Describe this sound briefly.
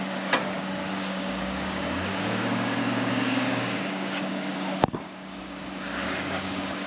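A Honda crossover's V6 engine revving under load on a steep rocky climb, its pitch rising and falling as the throttle is worked, over a steady low hum.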